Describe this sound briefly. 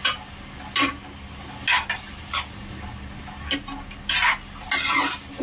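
Metal ladle scraping and knocking against a metal kadai while stirring cauliflower masala.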